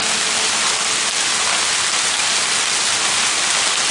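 Steady rain: an even hiss with faint, scattered drop ticks.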